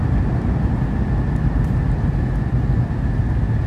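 Steady outdoor background noise: an even low rumble with a faint, steady high-pitched tone over it.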